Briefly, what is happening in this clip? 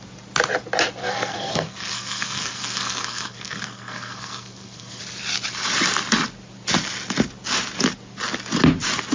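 Airy slime in a plastic tub being poked and squeezed by hand, crackling and popping as trapped air breaks.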